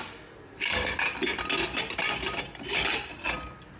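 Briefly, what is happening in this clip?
Aluminium pressure cooker lid being unlocked and lifted off.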